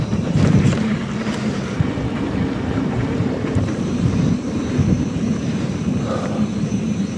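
Steady wind noise rushing over the microphone, mixed with tyre and trail noise from a mountain bike rolling along a wet trail.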